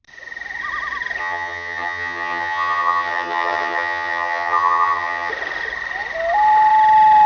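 A steady high whine with a short warbling call repeated about every two seconds, then near the end a long held tone that steps up in pitch and is the loudest sound.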